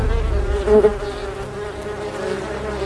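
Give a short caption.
Honeybee swarm buzzing in a steady drone, the bees stirred up by a raptor raiding their comb.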